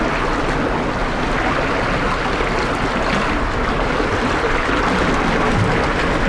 Pink Floyd Bay, Notia Rodos, Griechenland - Waves on the rocks at Pink Floyd Bay, Rhodos
Waves on the rocky shore. The bay is called Pink Floyd Bay by the locals. Some said it is because of the bizarre rock formations that resemble a picture on one of the bands Record sleeves, other rumours say that the band actually had some jam sessions on the beach. While probably none of this is true, the place still ist surely beautiful.Binaural recording. Artificial head microphone set up in the windshade of a rockstack about 5 Meters away from the waterline. Microphone facing east.Recorded with a Sound Devices 702 field recorder and a modified Crown - SASS setup incorporating two Sennheiser mkh 20 microphones.
24 October, 12:00